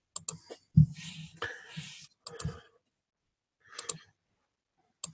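A handful of quiet, sharp computer clicks, several in quick pairs, as slides are advanced, with a brief scuffing noise about a second in.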